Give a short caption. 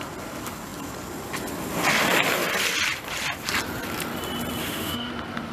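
Longboard wheels rolling over asphalt.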